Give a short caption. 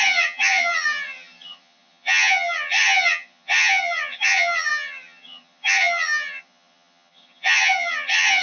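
Jackal calling: a run of short, high yelping wails, each sliding steeply down in pitch, coming in bursts of three to five with short pauses between bursts.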